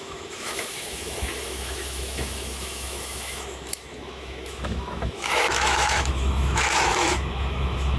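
Scissors snipping a bonsai branch with one sharp click about halfway through. It is followed by two louder rustling bursts about a second apart near the end.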